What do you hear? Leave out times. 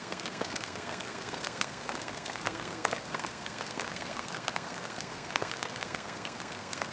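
Steady rain falling on the tent overhead, heard from inside: a continuous hiss dotted with many small, sharp drop ticks.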